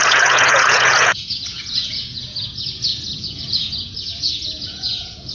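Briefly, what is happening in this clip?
Water jets of a small pool fountain splashing steadily back into the pool.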